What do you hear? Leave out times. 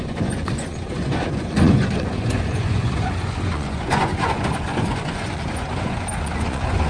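Nissan Diesel Condor dump truck's diesel engine running as it drives over a dirt track.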